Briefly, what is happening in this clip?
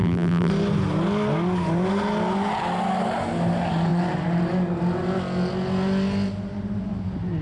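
Audi A3 Quattro driven hard through tight bends: the engine's revs climb and fall over and over as the throttle is worked, with tyres squealing through the corners.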